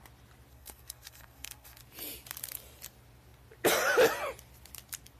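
A woman's loud cough about four seconds in, one short burst.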